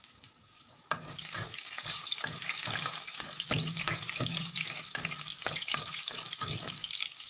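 Bengali panch phoron seeds and a bay leaf sizzling and crackling in hot mustard oil in a kadai, stirred with a metal spoon. The crackling starts about half a second in and eases near the end.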